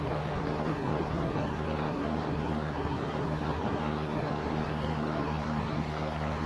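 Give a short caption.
CGS Hawk ultralight's engine and propeller running steadily in flight: an even drone that holds one pitch, over a constant hiss of air.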